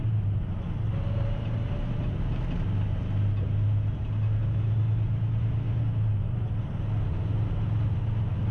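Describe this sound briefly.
Heavy truck's diesel engine and tyre noise heard from inside the cab while driving, a loud, steady low drone.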